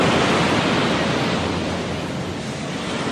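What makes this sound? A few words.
ocean surf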